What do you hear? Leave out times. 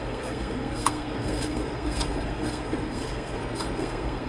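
Small, faint clicks of a hand screwdriver tightening small screws into the metal frame of a resin-printer vat.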